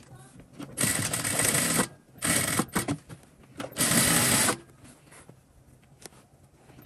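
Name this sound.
sewing machine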